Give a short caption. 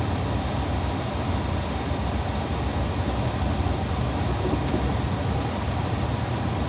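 Steady engine drone and road noise inside a moving bus.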